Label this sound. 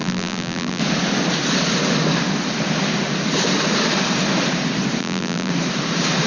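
waves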